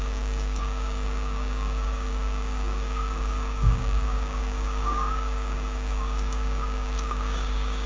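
Steady electrical mains hum with a faint high whine, picked up by the recording microphone, and a single soft low thump about halfway through.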